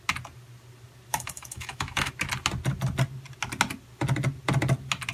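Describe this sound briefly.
Two-handed typing on a Razer DeathStalker gaming keyboard with low-profile chiclet membrane keys: a dense run of key clacks in bursts, with brief pauses a few times. The keys are not that loud compared to a mechanical keyboard. A low steady hum runs underneath.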